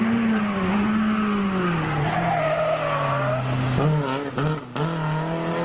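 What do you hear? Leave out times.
Rally car engines at full throttle.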